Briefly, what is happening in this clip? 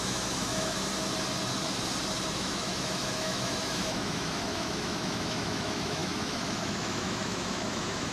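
Pet food extrusion production line running: a steady, loud machinery noise with a constant whine, with no clear starts or stops.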